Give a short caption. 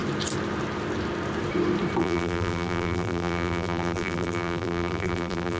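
Kitchen sounds: scattered sharp clicks and knocks of utensils and dishes over a steady low hum, with a faint water sound.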